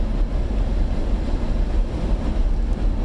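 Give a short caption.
LS1 V8 of a 1969 Camaro restomod driving, heard from the cabin with the windows down over heavy wind and road noise.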